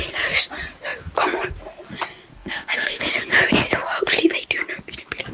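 A girl whispering, with short knocks and rustles as the handheld phone is moved about.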